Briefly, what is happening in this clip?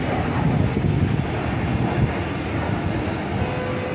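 Jet airliner flying low on approach, its engines a steady distant rumble.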